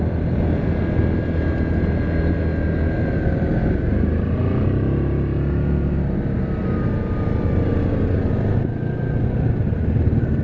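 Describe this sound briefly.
2019 Yamaha Grizzly 700 EPS ATV's single-cylinder four-stroke engine running steadily under way on a trail.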